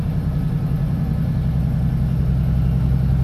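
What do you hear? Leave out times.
Inside a Class 156 Super Sprinter diesel multiple unit: the underfloor Cummins diesel engine drones steadily under power.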